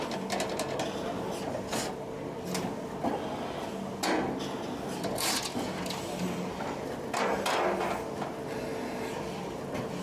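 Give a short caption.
Thalmann TD metal double folder at work: a steady machine hum with irregular clicks and knocks, and a few louder scraping rushes as its folding beams swing and bend the sheet metal.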